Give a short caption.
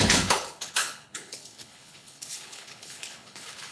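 Household door and handling noises: a door opening and shutting, with irregular knocks, a short rising squeak and rustling.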